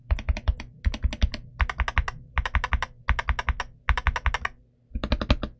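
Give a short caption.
Boyi 66 Pro HE mechanical keyboard with linear Hall-effect switches being typed on quickly with both hands.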